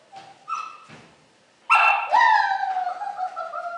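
A puppy gives a few short whimpers, then about two seconds in a loud bark that draws out into a long cry falling slowly in pitch. This is its bark alert at a person hidden in a crate.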